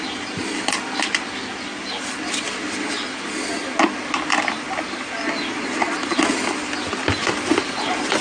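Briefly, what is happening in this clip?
Scattered light clicks and small knocks from a screwdriver on the small battery-cover screw of a plastic battery-powered paint shaker, with the cover and AA batteries being handled.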